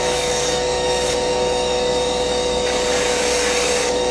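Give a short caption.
Flexible-shaft rotary tool running with a steady whine while its small sanding drum grinds padauk wood.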